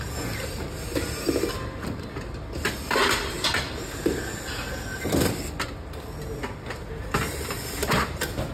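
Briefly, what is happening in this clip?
Assembly-line work noise: handheld electric screwdrivers running in short spurts, with scattered sharp knocks of metal lamp parts being handled over a steady workshop background.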